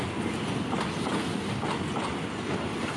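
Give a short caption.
Freight train of empty flatcars rolling past, a steady clatter of wheels over the rail joints.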